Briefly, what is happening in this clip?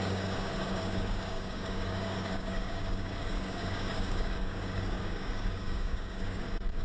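Kubota DC-70Plus rice combine harvesters running under load while cutting rice: a steady diesel engine drone mixed with the noise of the harvesting machinery.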